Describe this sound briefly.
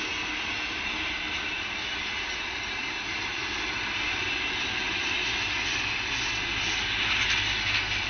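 Train of rail track-maintenance machines and a crew coach rolling past on the rails.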